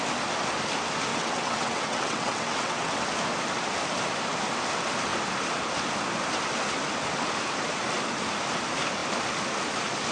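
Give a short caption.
Iwatani-Primus P-153 canister gas stove burning at a steady, even hiss under a pot of water that is heating but not yet boiling.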